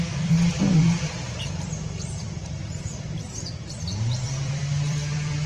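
A motor engine's steady low drone, its pitch stepping up and down and then rising to hold steady, with a short run of high chirps about halfway through.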